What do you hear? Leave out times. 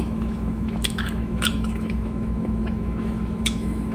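A man chewing an escargot: soft wet mouth smacks and clicks at irregular intervals, over a faint steady hum.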